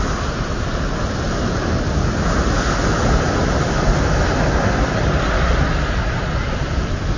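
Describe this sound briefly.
Sea waves breaking and washing up a pebble beach.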